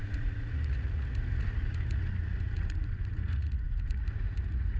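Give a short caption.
Yamaha Sidewinder snowmobile's turbocharged three-cylinder four-stroke engine running steadily at trail cruising speed, with small rises and falls in pitch.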